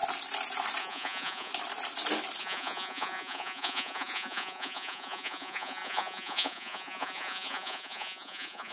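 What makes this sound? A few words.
water heater draining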